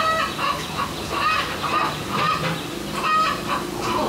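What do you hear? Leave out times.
Chickens clucking.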